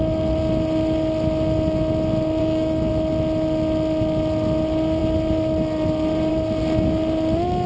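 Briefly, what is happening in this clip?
Electric motor and propeller of a depron flying wing heard from onboard over wind rush.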